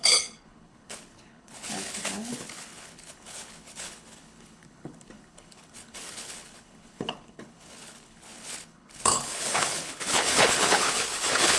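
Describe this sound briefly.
A plastic bag crinkling as balloon flower roots are handled in it, and a metal spoon clinking against a glass bowl while frying powder is scooped into the bag.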